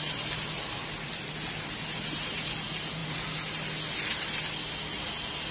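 Steady, even hiss with a faint low hum underneath, without distinct crinkles or clicks.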